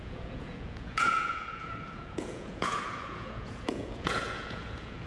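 Pickleball rally: paddles striking the hollow plastic ball with sharp pops, about five hits over four seconds. Three are louder and carry a short ringing ping.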